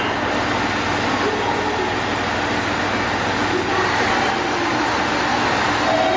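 Kiya 141 series track-inspection diesel railcar running at a station platform as it begins to pull away, its engines giving a steady low hum; a steady higher tone joins about six seconds in.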